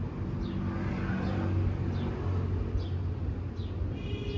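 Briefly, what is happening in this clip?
Street ambience.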